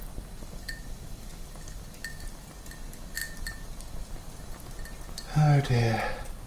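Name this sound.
metal clanking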